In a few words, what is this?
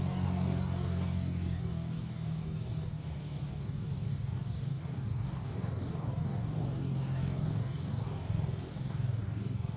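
motor vehicle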